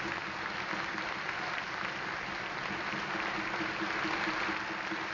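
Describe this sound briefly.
Sustained applause from the audience and orchestra, steady throughout.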